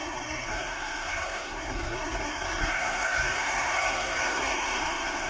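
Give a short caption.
Suzuki sportbike engine at track speed, recorded from a camera mounted on the bike. Its pitch rises and falls smoothly as the throttle is worked through the corners, with three brief sharp dips in revs, and a steady rush of wind over the machine.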